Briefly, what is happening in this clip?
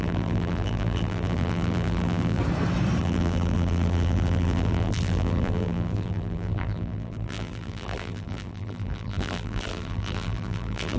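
Heil automated side-loader refuse truck working: its diesel engine and hydraulic arm run steadily while a recycling cart is emptied into the hopper.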